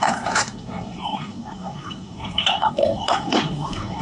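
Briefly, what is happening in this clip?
Close-miked biting and chewing of hard ice chunks dusted with green powder.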